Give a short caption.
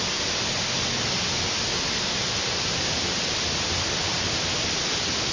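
Steady, even hiss of rushing water from the man-made lazy river.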